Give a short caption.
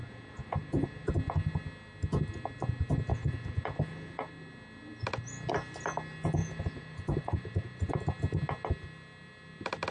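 Computer keyboard typing: quick runs of keystroke clicks with short pauses between them, over a faint steady hum.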